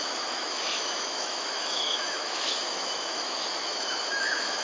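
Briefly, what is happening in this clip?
Steady high-pitched insect drone, several continuous shrill tones held without a break, with a few scattered short chirps over a faint even background noise.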